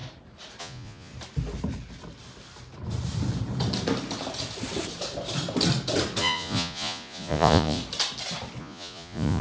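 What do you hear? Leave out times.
Pembroke Welsh corgis at play on a hard floor: dog noises with scrabbling and scuffling.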